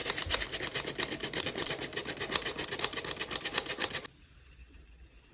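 Flour being sifted through a metal sifter: rapid, even rasping strokes of the mesh that stop suddenly a little over three and a half seconds in.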